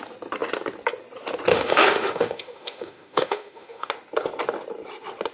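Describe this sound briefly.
Cardboard webcam box with a clear plastic window being handled and turned over: irregular taps, scrapes, rustles and sharp clicks of cardboard and plastic packaging.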